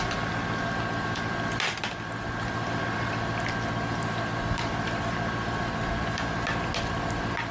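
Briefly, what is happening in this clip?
Metal sheet pan and wire rack clinking and knocking as they are handled, over a steady electrical hum.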